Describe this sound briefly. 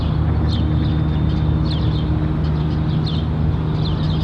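Many small birds chirping in quick short notes throughout, over a steady low hum.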